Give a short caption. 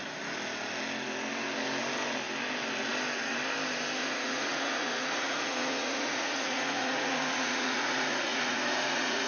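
Modified pulling tractor's multiple supercharged engines running hard under load as it drags the weight sled down the track. It is a loud, steady engine sound that holds nearly one pitch throughout.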